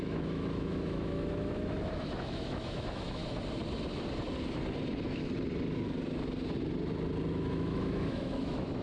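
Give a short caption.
Go-kart engine running hard from the driver's seat, its pitch climbing as the throttle is held on the straights and dropping back as the driver lifts into the corners, again and again, over a steady rushing noise.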